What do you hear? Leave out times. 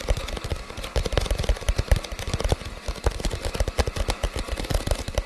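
Fingertips tapping rapidly on a cardboard retail box held close to the microphone: a dense, unbroken run of soft taps, each with a low thud.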